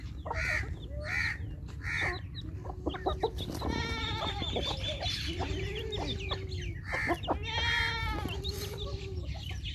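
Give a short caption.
A flock of chickens clucking as they feed.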